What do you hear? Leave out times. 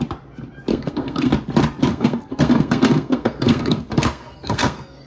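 Instant Pot Duo lid being set on the pot and twisted shut.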